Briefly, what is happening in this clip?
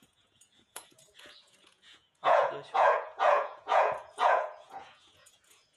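Dog barking.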